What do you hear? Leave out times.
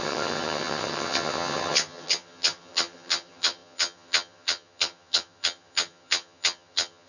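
Hand hammer striking a red-hot steel spoon-bit blank down into a bending die, forging the bend.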